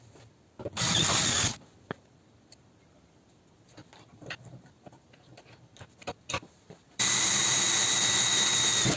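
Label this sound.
electric drill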